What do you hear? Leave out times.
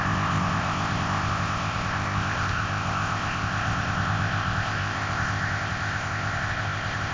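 Rice combine harvester running steadily as it cuts through the paddy: a continuous engine drone with a hiss over it.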